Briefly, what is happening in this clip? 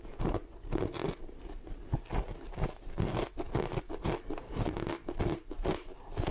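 Mouthfuls of frozen shaved ice being bitten and chewed, a quick unbroken run of crisp crunches.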